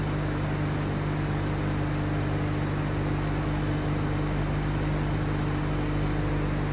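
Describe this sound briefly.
Steady hiss with a constant low electrical hum and nothing else: the background noise of an old film or tape transfer with no recorded sound.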